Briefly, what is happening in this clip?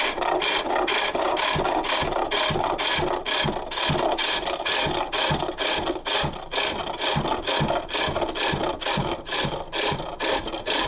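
A turning tool cuts jacaranda wood on a spring pole lathe: a rasping, scraping shaving sound that comes in a quick, even rhythm of strokes as the work spins back and forth.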